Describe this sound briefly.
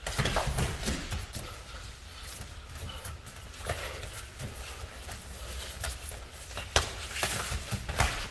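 MMA sparring on foam floor mats: scattered thuds and slaps of bare feet, gloved strikes and bodies hitting the mat.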